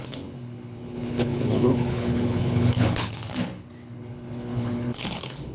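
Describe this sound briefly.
Arc welder striking short arcs with aluminium flux-cored ER5356 wire set at 120 amps.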